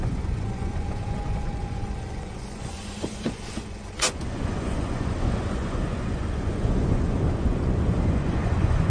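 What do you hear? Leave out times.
Low rumble of a Honda S660 rolling slowly, heard from inside the cabin.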